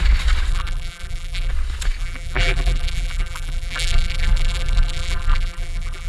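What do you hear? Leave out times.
Mountain bike descending a rough dirt trail at speed: steady wind rumble on the low-mounted camera's microphone, tyres rolling over dry leaves and dirt, and several sharp knocks and rattles as the bike hits bumps and roots.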